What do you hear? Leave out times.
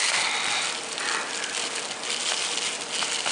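Clear plastic bag worn over a hand crinkling in short, uneven rustles, with a few light clicks, as the hand pushes baking soda into a modelling-clay volcano cone.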